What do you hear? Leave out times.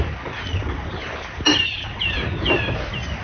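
Birds chirping in quick runs of short high notes.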